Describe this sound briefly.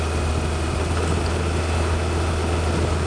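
BMW K1100LT motorcycle's inline-four engine running steadily while riding.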